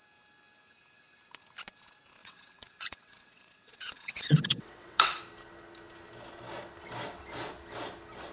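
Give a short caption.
Pen of an HP 7035B X-Y recorder scratching and squeaking across the paper as the servo-driven carriage moves it, with scattered sharp clicks.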